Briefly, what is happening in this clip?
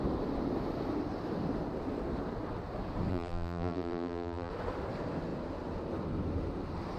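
Ocean surf breaking and washing in over shoreline rocks, with wind rumbling on the microphone.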